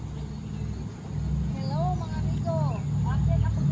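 A person's voice speaking in short phrases from a little under two seconds in, over a steady low rumble.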